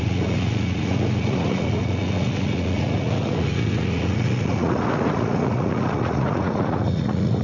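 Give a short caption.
Wooden pompong motorboat's engine running steadily at speed.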